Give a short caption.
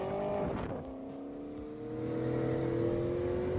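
A car engine accelerating hard at full throttle.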